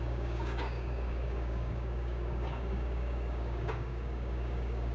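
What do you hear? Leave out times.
Bobcat T595 compact track loader's diesel engine running steadily.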